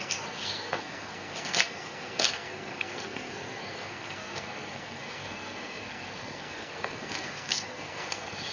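Knife and hands working a large trevally carcass on a wooden chopping block: a few short, sharp clicks and taps, two close together about one and a half seconds in and a couple more near the end, over steady background noise.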